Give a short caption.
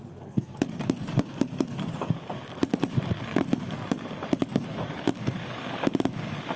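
Starmine fireworks display.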